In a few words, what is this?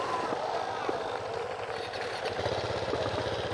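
motorcycle engine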